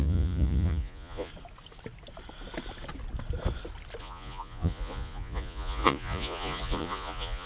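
Water lapping and splashing against a jet ski's hull in shallow water, in small irregular slaps; no engine is heard running. A louder low rumble of wind on the microphone comes about half a second in.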